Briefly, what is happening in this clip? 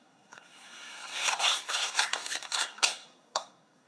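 Hard plastic Mega Bloks toy car parts being handled, clicking and clattering against each other and the wooden floor in irregular bursts.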